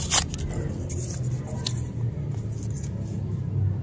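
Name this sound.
candy wrapper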